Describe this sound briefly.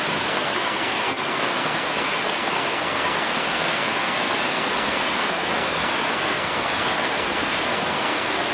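Waterfall in a narrow sandstone slot canyon pouring into a shallow pool: a steady, loud rush of falling water.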